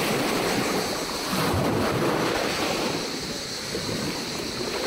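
Small sea waves washing onto a pebble shore, one wave coming in louder about one and a half seconds in and then easing off.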